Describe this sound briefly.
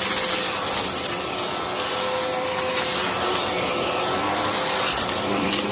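Hoover bagless upright vacuum cleaner running steadily on a shag rug, its motor giving a constant airy roar under a steady whine. Scattered clicks come from grit and small debris being sucked into the nozzle.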